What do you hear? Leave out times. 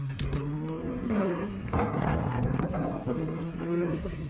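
Honda CRX VTi's 1.6-litre four-cylinder VTEC engine revving up and dropping back again and again as the car is driven hard, heard from inside the cabin.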